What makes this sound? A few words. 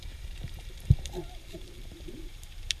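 water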